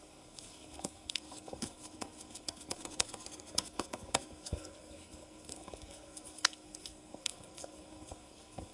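Sticky homemade Poopsie slime being kneaded and stretched by hand, giving off faint, irregular small wet clicks and crackles as it is worked to take up the magic powder.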